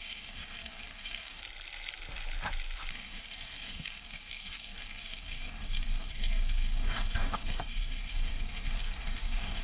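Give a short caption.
Underwater sound through a diving camera's housing: a faint water hiss.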